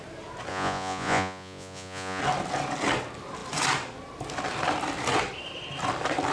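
Plastic spatula scraping polyester filler over a rough fibreglass-covered panel in short repeated strokes, a swishing scrape roughly once or twice a second, each stroke swelling and fading. It is the first coat being pressed into the larger holes.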